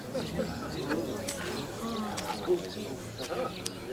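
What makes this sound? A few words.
sheep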